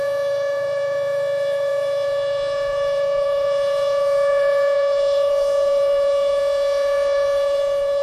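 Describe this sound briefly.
H.O.R. Siro-Drone outdoor warning siren sounding the full alert signal of a tornado siren test: a loud, steady, unwavering tone with several overtones.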